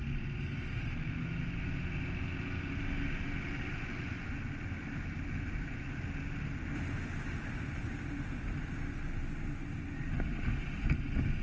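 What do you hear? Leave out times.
Car driving along a road: a steady low rumble of engine and tyre noise.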